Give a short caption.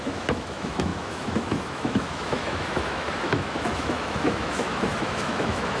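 Footsteps on a wooden boardwalk and stairs: irregular knocks and taps of shoes on planks.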